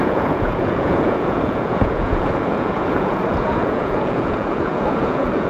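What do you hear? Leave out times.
River rapids rushing, a steady, dense water noise with no let-up. Short low buffets of wind hit the microphone throughout.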